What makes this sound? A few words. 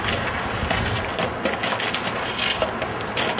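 spray can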